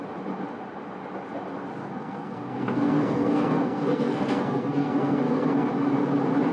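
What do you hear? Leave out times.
Running noise of an E231-series electric commuter train heard from inside a motor car: wheels on rail with scattered rail-joint clicks.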